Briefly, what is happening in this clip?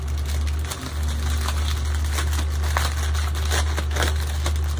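Small plastic bags of diamond-painting drills crinkling and rustling as they are handled and pulled apart.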